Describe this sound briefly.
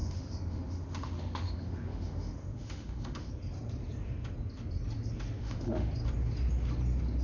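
Small clicks and scrapes of a screwdriver tightening a wire into the screw terminal of a solar charge controller, over a steady low rumble.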